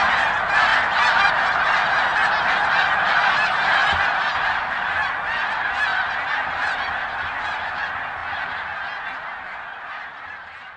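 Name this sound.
snow goose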